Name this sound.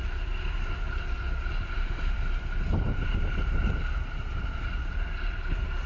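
ship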